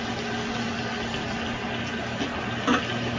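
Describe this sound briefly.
Marinade and water sizzling and simmering around a chicken in a grill pan on the stove, a steady hiss with a low hum underneath.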